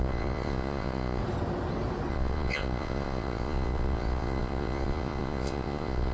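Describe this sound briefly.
Steady wind and low rumble on a falcon nest-box microphone.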